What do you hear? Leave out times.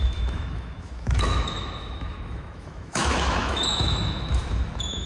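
Badminton rally.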